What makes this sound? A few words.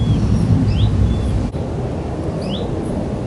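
bird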